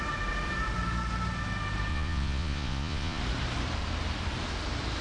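German ambulance two-tone siren (Martinshorn) sounding, fading out about two seconds in, over steady city traffic noise with a low engine rumble.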